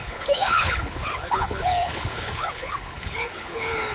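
Children's excited high-pitched voices calling out at the water's edge, with splashing of feet in shallow surf underneath.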